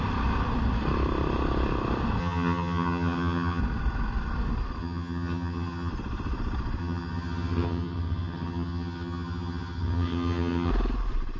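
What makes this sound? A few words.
dirt bike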